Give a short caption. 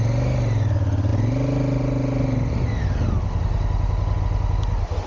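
Twin-cylinder adventure motorcycle engine pulling away under throttle.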